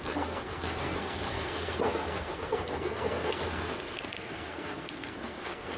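A metal blade rasping and scraping against a log as it is cut for firewood, with irregular ticks and one sharp knock about two seconds in.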